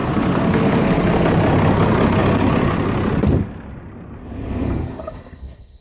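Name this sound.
truck engine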